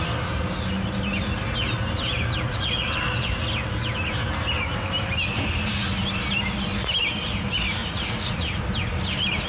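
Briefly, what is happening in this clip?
Mixed wild birds chirping and calling over one another, many short calls throughout, over a steady low background hum.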